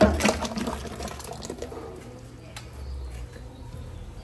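Thick mole sauce being scooped from a clay cazuela with a small metal pot and poured into a large aluminum stockpot. There is a loud pour about half a second in, then quieter scooping with a few light knocks.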